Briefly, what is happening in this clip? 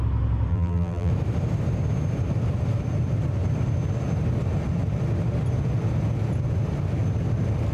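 Cab interior of a 2008 Kenworth W900L semi truck cruising at highway speed: its Cummins ISX diesel drones steadily under tyre and road noise.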